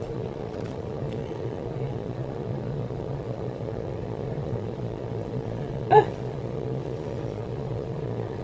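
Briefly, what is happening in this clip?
Soft chewing and small mouth sounds of someone eating chicken wings, over a steady room hum.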